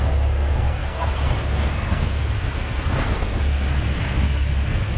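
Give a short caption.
Steady roar of Niagara Falls' crashing water and spray, heard from close below the falls, with heavy wind buffeting the microphone and a strong low rumble.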